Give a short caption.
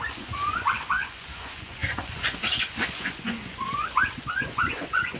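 Piglets squealing in short, rising calls that come in quick clusters of three or four.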